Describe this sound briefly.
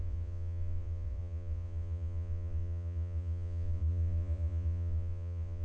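Honda K20 four-cylinder engine, swapped into a Mazda Miata, idling just after starting, heard from inside the car.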